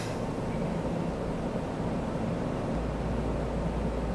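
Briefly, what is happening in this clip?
Inside a Shinkeisei Series 8900 electric train car standing at the platform: the onboard equipment hums steadily.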